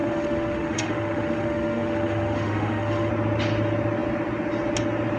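Steady mechanical hum of workshop machinery, a constant pitched drone with a deeper hum that swells in the middle, with a few faint light clicks.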